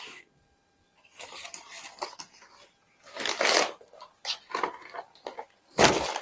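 Plastic grocery bags rustling and crinkling in irregular bursts as shopping is taken out of them, with a louder rustle and knock about five and a half seconds in.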